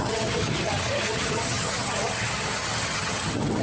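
A fire hose spraying water onto burnt, smouldering peat ground: a steady hiss, with faint voices in the background.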